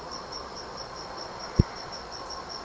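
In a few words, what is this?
cricket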